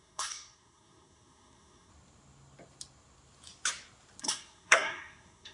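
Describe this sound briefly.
Irregular sharp clicks and handling noises, about eight in all.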